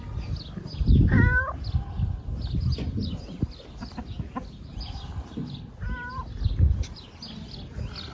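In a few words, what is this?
rooster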